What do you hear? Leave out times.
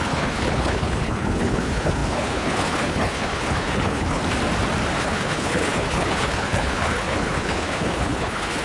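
Choppy bay waves breaking and washing over large shoreline boulders in a steady, surging wash, with wind gusting across the microphone.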